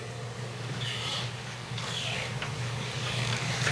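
Courtroom room tone: a steady low electrical hum, with a few faint rustles as a man sits down at a table strewn with papers.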